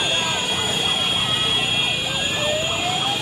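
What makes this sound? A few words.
siren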